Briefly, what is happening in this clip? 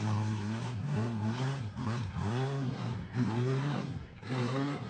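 Mega mud truck's engine revving hard and unevenly through the mud pit, its pitch swinging up and down over and over.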